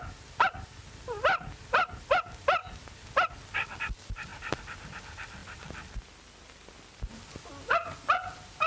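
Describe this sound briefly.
Small dog yapping in quick runs of sharp, high-pitched barks in three bouts, with a thin whine between them, as it plays with a German shepherd.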